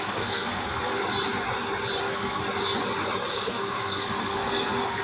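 Insect chirping: a high chirp repeating about every 0.7 seconds over a steady hiss and a faint low hum.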